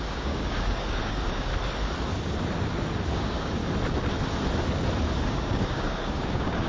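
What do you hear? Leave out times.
Small model gas turbines (Jets Munt 160s) running, heard close from onboard: a high turbine whine over a steady rush of exhaust and air noise.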